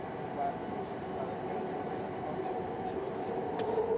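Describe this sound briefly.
BART train running at speed, heard from inside the passenger car.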